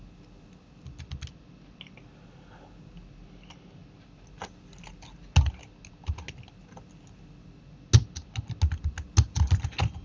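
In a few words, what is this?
keyboard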